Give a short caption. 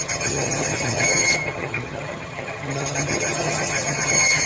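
A metal lathe's tool bit cutting inside a scooter's clutch bell, re-grooving its inner surface.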